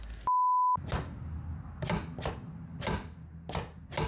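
A steady single-pitch censor bleep, about half a second long, with all other sound cut out around it. Then a run of sharp, separate clicks, unevenly spaced: the Remington 700's steel bolt being worked in the action.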